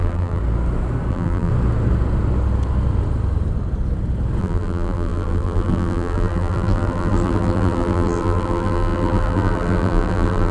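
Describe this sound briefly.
Honda scooter's engine running as it rides along, with steady wind and road noise over it.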